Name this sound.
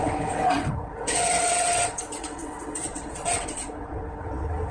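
ATM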